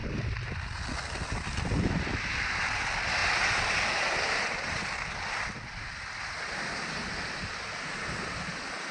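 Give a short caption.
Steady rushing hiss of cross-country skis gliding over packed snow, mixed with wind on the microphone.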